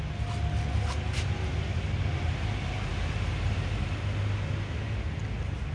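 Steady low outdoor rumble with a few faint clicks early on.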